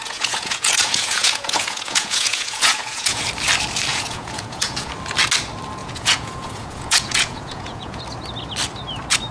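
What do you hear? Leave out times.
Paper rustling and crinkling, with many sharp snaps, like book pages being handled and turned.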